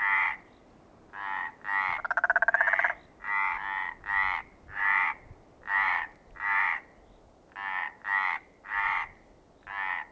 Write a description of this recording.
On this evening, frogs are becoming crazy. It makes so much noise ! How can we live with these animals ?!